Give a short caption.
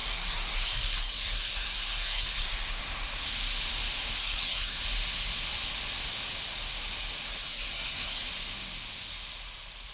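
Motorcycle ride.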